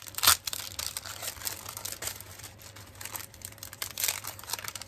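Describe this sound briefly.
Plastic craft packaging being handled and unwrapped by hand, crinkling and rustling in irregular crackles with a few louder crinkles.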